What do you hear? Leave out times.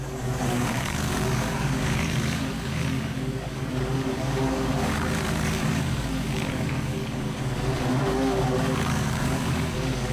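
Toro zero-turn riding mower running steadily with its blades engaged, cutting thick overgrown grass.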